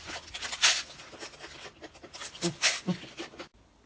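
Close-miked eating sounds: crisp crunching and chewing bites with a few sharp crackles. The sound cuts off abruptly near the end.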